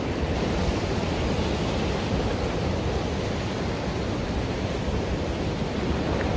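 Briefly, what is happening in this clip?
Sea waves breaking and washing in a continuous surf, with wind rumbling on the microphone.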